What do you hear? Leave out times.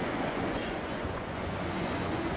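Toyohashi Railway T1000 low-floor tram moving off along street track, giving a steady rush of running noise.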